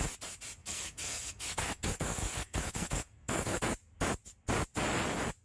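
Hand-held steam gun of a mobile steam-washing unit hissing as it blasts steam onto a car's floor carpet, in quick, irregular bursts with brief gaps between them.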